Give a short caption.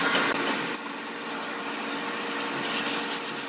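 A handheld electric power tool running along a solid-wood slab tabletop, with a steady whine and a few knocks.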